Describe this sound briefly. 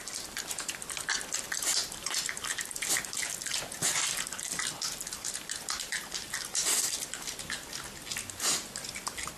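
A small terrier chewing with its mouth opening and closing: a long, irregular run of wet smacking and clicking jaw sounds, with a few louder smacks.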